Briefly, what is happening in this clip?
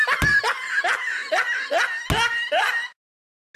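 Laughter in a run of short bursts.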